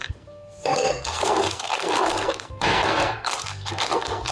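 Scraping and rustling from a paper-lined metal loaf tin being handled as batter is spread in it, with the tin clattering against a wooden bench. It comes in three noisy bouts, starting about a second in.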